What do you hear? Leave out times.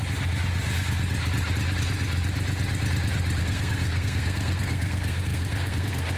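Honda VTR1000 Firestorm's 996 cc V-twin idling just after an oil and filter change: running well, with no oil leaks.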